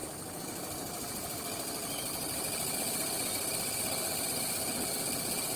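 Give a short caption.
3/4-inch scale Maxitrak live-steam traction engine standing still and hissing steam steadily, growing a little louder.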